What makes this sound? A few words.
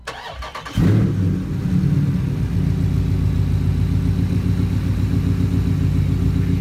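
car engine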